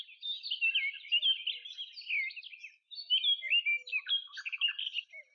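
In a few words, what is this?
bird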